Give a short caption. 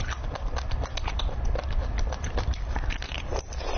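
Close-miked biting and chewing of bone-in meat, with many rapid sharp mouth clicks, over a steady low hum.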